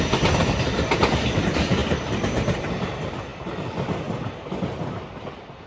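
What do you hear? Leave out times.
Electric multiple-unit passenger train passing close by: wheels clicking over rail joints in a steady rhythm.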